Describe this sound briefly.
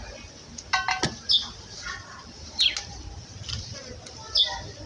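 Birds chirping.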